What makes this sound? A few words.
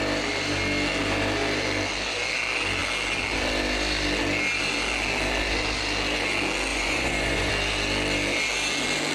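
car polisher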